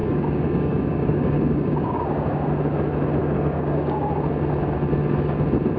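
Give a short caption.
The engine and pusher propeller of a Flycycle Mark 5 microlight running steadily under power in flight, giving a constant drone. Wind rushes past it the whole time.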